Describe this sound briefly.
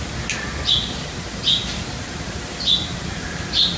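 A small bird chirping.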